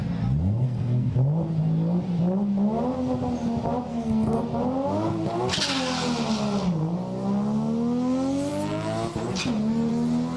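A drag car's engine revving at the start line, then launching down the strip. The revs climb in steps, a loud rush comes as the car passes close about six seconds in with the engine pitch dropping, and the engine note rises again as it pulls away.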